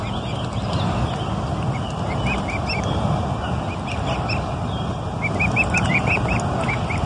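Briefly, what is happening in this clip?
Mute swan cygnets peeping: many short, high peeps in quick runs, over low steady background noise, with a few brief bursts of high noise.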